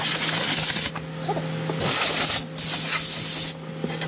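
Three bursts of spraying hiss, each starting and stopping abruptly: a longer one of about a second at the start, then two shorter ones close together in the second half.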